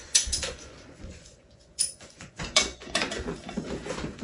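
A 15 mm socket wrench working the front axle nut of an electric kick scooter: a few separate light metal clicks and knocks, then a quicker run of small ticks in the second half.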